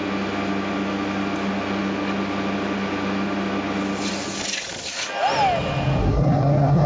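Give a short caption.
Steady machine hum made of several even tones.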